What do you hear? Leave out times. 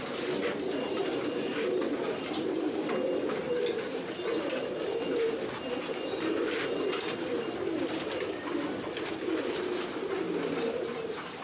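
Many caged domestic pigeons cooing together in a steady, overlapping chorus, with scattered sharp clicks over it.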